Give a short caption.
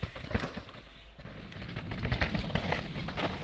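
Mountain bike coming down a rocky dirt trail: tyres crunching over gravel and rock, with sharp knocks and rattles, in uneven surges.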